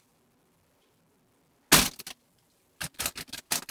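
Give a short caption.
Crinkly lining of a cat play tunnel crackling in short, irregular bursts as a cat paws at it from inside.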